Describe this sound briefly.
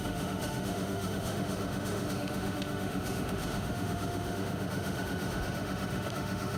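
Steady low mechanical hum, with a few faint clicks from the keypad of a Nokia 5130 XpressMusic phone being pressed.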